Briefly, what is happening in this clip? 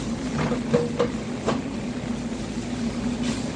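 An engine running with a steady low drone, under the hiss of a fire hose spraying.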